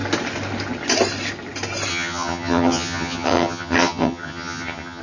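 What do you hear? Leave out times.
Spatula knocking and scraping against an aluminium kadai while stirring a vegetable curry that bubbles steadily as it simmers. Scattered clinks throughout.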